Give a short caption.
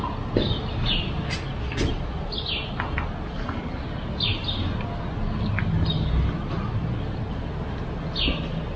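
Birds chirping: a string of short, high, falling chirps, irregularly spaced, over a faint low background hum.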